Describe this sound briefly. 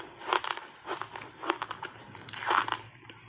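Teeth biting and crunching a block of frozen passionfruit ice thickly coated in matcha powder: quick clusters of sharp cracks and crackles as the ice breaks, with short pauses between bites.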